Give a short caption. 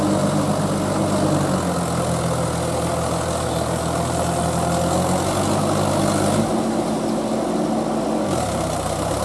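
Mahindra 475 DI tractor's four-cylinder diesel engine running steadily as it pulls through deep mud on cage wheels.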